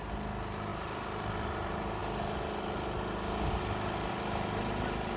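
A small engine running steadily with an even hum.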